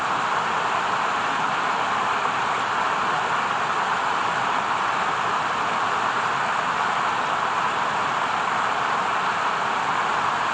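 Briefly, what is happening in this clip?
Steady rush of a shallow mountain stream running over rocks, an even, unchanging water noise.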